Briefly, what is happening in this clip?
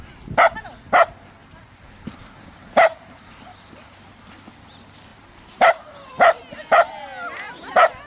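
A dog barking in about eleven short, sharp barks, some in quick pairs.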